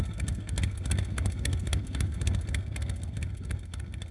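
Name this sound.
motorcycle engine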